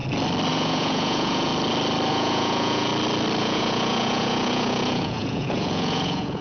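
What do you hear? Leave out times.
A car engine accelerating hard, its pitch climbing steadily.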